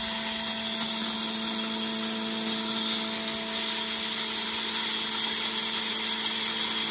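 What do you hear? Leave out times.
Multipurpose woodworking machine running with its band saw and grooving cutter going at once: a steady motor hum under the hiss of cutting as the band saw blade works through a wooden beam.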